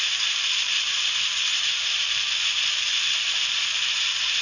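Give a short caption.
Battery-powered toy locomotive's small electric motor and plastic gears running, a steady, unbroken whirring hiss heard close up from a camera mounted on the moving train.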